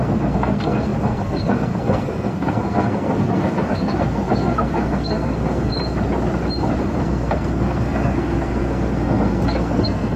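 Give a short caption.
Caterpillar 312D2 excavator travelling on its steel crawler tracks: a continuous clanking rattle of track links over the running gear, with the diesel engine running underneath. Faint short high squeaks come now and then.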